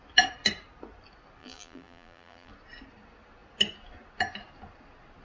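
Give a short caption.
Knife and fork clinking against a plate while cutting food. There is a handful of scattered sharp clinks, each with a brief ring, and two of them come close together.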